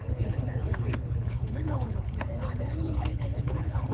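A heavy fish-cutting knife striking through fish onto a wooden log chopping block: four sharp knocks about a second apart, over people talking and a steady low rumble.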